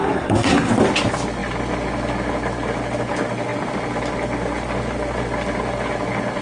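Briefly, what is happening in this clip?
Sea mustard soup boiling under a glass lid on an electric infrared cooktop, with the cooktop's steady electrical hum.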